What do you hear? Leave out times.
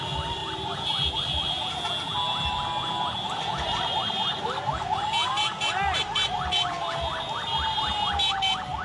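Busy street din of motor traffic and a crowd.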